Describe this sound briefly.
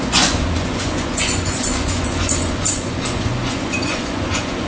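Metal fork clinking and scraping against a salad bowl as salad is picked up and eaten, a string of sharp irregular clinks with chewing between them. A low steady hum runs underneath.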